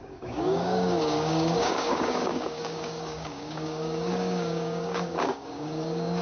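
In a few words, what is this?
vacuum cleaner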